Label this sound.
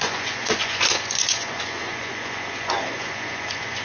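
ruler and knife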